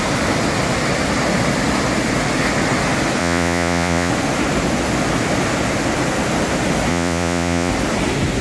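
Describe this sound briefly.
Waterfall and river in flood after heavy rain, a large volume of muddy water rushing with a steady, even noise.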